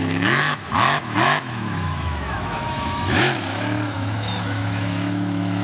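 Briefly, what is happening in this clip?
Monster truck engine revving hard in repeated bursts, its pitch climbing and dropping.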